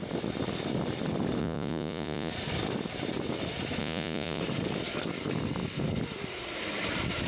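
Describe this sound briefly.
Wind rushing and buffeting the microphone during a fast ride down a zip line, with the trolley running along the steel cable.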